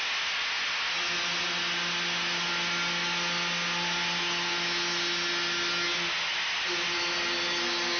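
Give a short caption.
Angle grinder with a grit-24 sanding disc grinding through the fibreglass skin and foam core of a composite blade panel: a steady hissing grind.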